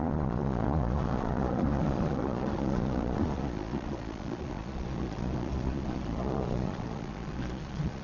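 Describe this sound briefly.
Steady rain falling.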